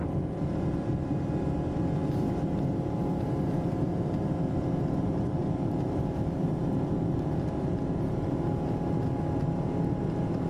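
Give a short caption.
Cabin noise inside a Boeing 777-200ER on departure: its twin jet engines running at high thrust, with rushing airflow and a few steady hums.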